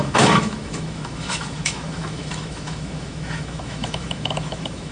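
Blank storage matrix assembly of a Qualstar RLS tape library being pulled free of the library frame: two sharp clacks in the first half second, the second the loudest, then a few lighter clicks and a brief patch of small rattling about four seconds in.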